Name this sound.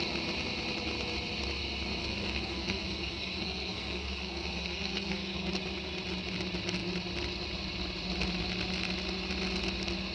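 motorcycle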